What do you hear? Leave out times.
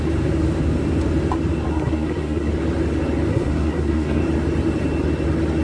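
Steady, loud drone of running machinery on an aircraft ramp, with a constant low hum and a faint high whine that does not change.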